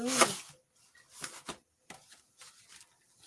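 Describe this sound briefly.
Packaging of an oil pastel set being handled and opened.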